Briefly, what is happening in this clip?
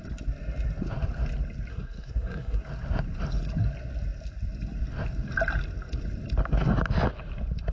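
Water sloshing and gurgling against a chest-mounted GoPro in its waterproof housing as a snorkeler swims, heard as a muffled underwater rumble.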